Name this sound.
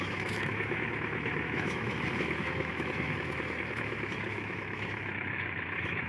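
tractor engine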